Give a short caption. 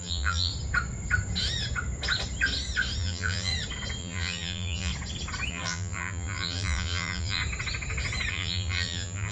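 Small songbirds chirping and twittering rapidly in a dense, unbroken stream of overlapping high notes, over a steady thin high whine.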